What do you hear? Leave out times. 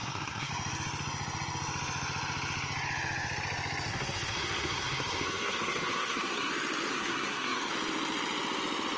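Single-cylinder diesel engine of a walking power tiller running steadily under load as it rotary-tills dry soil.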